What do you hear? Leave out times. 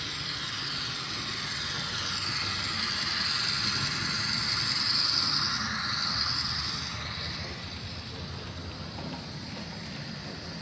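N-scale model trains running on the layout track: a steady high-pitched whirr of small locomotive motors and wheels rolling on the rails.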